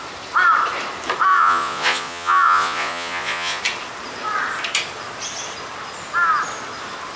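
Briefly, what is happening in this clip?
Crow cawing faintly.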